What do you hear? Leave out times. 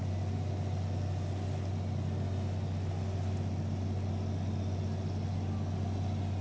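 Steady drone of a lobster boat's inboard engine running under way, a deep unbroken hum, with water rushing along the hull.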